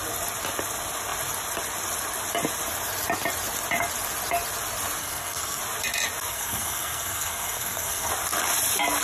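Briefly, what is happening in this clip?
Ground beef sizzling steadily as it browns in a stainless steel pan, with scattered sharp clicks of a spoon against the pan.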